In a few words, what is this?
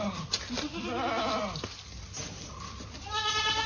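goat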